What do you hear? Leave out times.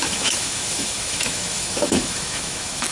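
Scattered clicks and knocks, about seven in all, as a plastic handle and its clamp are slid off an aluminium trimmer drive-shaft tube and set down.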